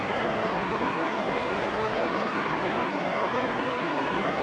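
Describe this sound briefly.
Powered parachute's engine and propeller running steadily in cruise, heard from on board the aircraft.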